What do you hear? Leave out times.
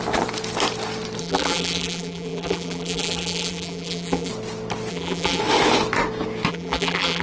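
Clear plastic shrink-wrap being torn and peeled off a cardboard trading-card box.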